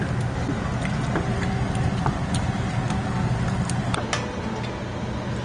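Light, scattered clicks and scrapes of a wooden spoon stirring a thick meat sauce in a large stainless steel pot, over a steady low hum.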